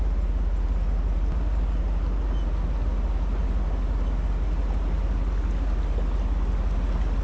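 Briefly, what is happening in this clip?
Water splashing and rushing around a pickup truck's front tyre as it fords a river.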